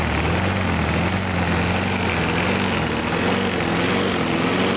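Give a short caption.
Small single-cylinder lawn mower engine running steadily on gasoline vapor drawn into its carburetor's air intake.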